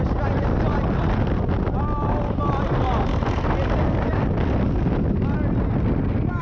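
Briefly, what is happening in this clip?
Roller coaster ride heard from the moving car: loud rushing wind buffeting the microphone over the rumble of the train running along the track through the drop. A few short yells from riders rise above it.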